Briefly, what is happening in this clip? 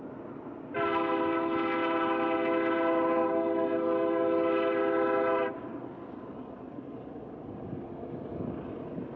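Union Pacific diesel freight locomotive approaching.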